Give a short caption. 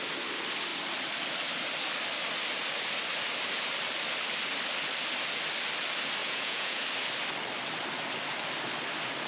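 Small waterfall pouring over rock ledges into a shallow rocky pool: a steady rush of falling water, running strong after heavy rain.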